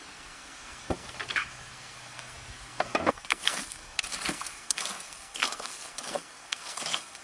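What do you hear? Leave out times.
Split firewood logs knocking and clattering against each other as they are dropped and handled. Many sharp knocks.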